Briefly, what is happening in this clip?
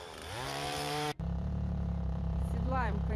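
Chainsaw running and cutting a fallen log, its engine pitch rising and falling with each rev, in several short clips that break off abruptly.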